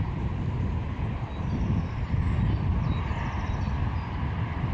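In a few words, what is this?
woodpecker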